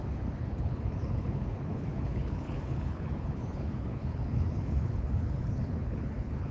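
Outdoor ambience: a steady low rumble with a few faint, short high chirps now and then.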